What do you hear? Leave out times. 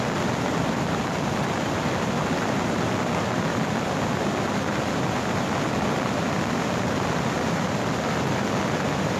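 Flash-flood water rushing in a torrent down a street, a steady, unbroken rush of water.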